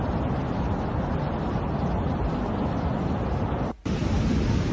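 Steady low rushing noise of wind on a phone's microphone and fast-flowing floodwater. It cuts out for an instant about four seconds in, then carries on.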